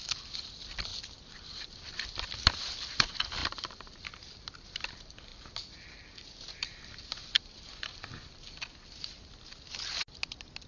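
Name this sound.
macaque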